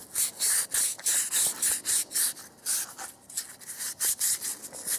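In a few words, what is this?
sandpaper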